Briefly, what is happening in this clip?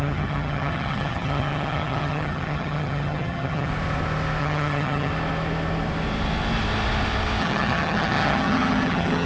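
A motor vehicle's engine running steadily under way, with a rushing noise around it.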